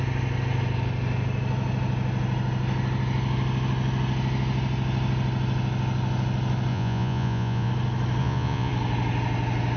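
Sand-dredging boat's large engine running steadily, driving the suction pump that draws up sand, with a strong, even low hum.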